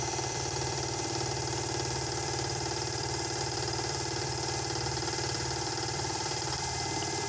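CTV36 drill-milling machine running with its cutter milling a face of the workpiece: a steady motor and spindle hum with a fine, rapid cutting chatter over it. The low hum eases about six and a half seconds in.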